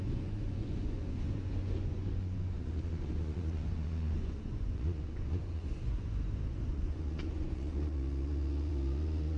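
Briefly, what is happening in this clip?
Honda Hornet CB600F's inline-four engine accelerating through the gears, its pitch climbing and dropping back at each shift.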